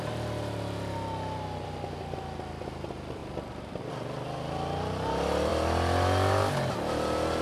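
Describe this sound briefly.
2021 Yamaha MT-07's 689 cc parallel-twin engine through its stock exhaust, pulling under acceleration with rising pitch.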